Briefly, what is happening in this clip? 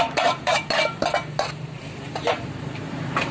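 Metal spoon and dishes clinking and clattering.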